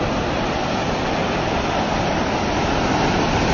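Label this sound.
surf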